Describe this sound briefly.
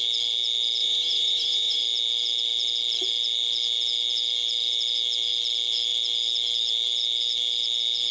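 Night chorus of insects.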